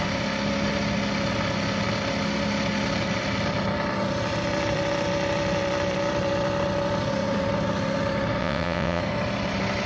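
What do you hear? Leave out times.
A small boat's engine running at a steady speed, a constant drone that holds one pitch throughout.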